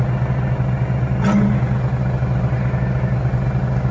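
Charmhigh CHM-T48VA pick-and-place machine running with a steady low hum, and one short falling whir about one and a half seconds in as the gantry moves a mount head over the up-looking camera.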